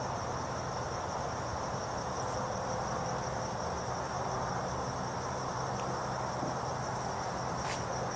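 Crickets trilling in one steady, high, unbroken tone, over a faint even hiss.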